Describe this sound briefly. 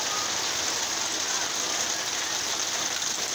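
Torrential wind-driven rain in a violent storm, pouring steadily and without let-up onto pavement and parked vehicles.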